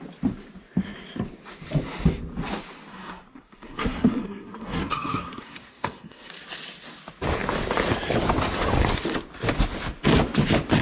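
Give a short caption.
Irregular thuds, knocks and footsteps on a plywood floor as snowmobiles on wheeled dollies are shifted by hand.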